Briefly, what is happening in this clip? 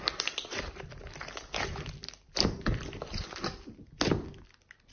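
Hands squeezing, pressing and stretching a large mass of glossy slime mixed with floam beads.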